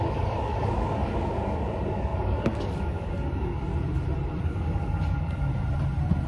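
Dubai Metro train running, heard from inside the carriage as a steady low rumble. A single sharp click comes a little over a third of the way through.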